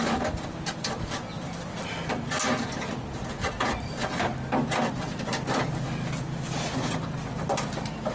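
Irregular clicks, knocks and short scrapes of a switchboard cover panel being handled and fitted back into place by hand.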